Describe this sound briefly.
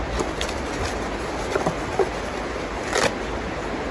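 Wood being handled and set into the firebox of a small steel wood stove: scattered light clicks and knocks, with four sharper knocks of wood against the steel, over a steady background hiss.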